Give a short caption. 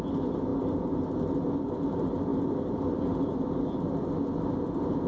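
Airbus A320 cabin noise in flight: a steady drone of jet engines and rushing air, with a constant hum of a few held tones.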